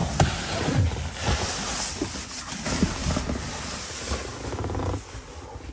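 Rustling of a sleeping bag's slick shell with soft bumps and thumps, as someone shifts about on the bed and handles the camera close to the microphone; it dies away about five seconds in.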